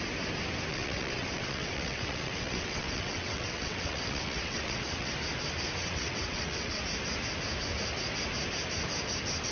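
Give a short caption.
Steady rushing roar of the Marmore Falls (Cascata delle Marmore) pouring down, with insects trilling in a fast, even pulse high above it.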